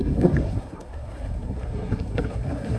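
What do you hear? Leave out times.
Heard from inside the cab, a Ford Super Duty pickup on 37-inch tyres crawls down a rocky trail. A low rumble of engine and tyres is broken by knocks and jolts from the rough ground.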